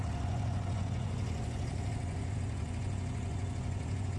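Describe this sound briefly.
Engine of a wooden abra water taxi running steadily, a deep drone underway on the creek.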